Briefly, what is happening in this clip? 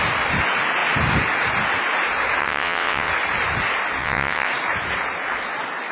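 Audience applauding steadily.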